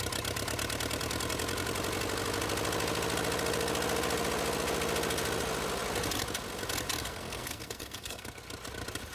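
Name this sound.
forklift engine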